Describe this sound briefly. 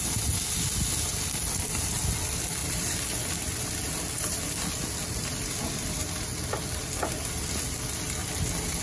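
Chicken pieces and skewered chicken tikka and boti kebabs sizzling on a gas barbecue grill: a steady hiss with a few small crackles.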